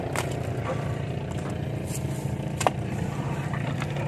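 Gill net being hauled by hand into a small outrigger boat: a couple of sharp knocks of net and catch against the hull, over a faint steady low hum.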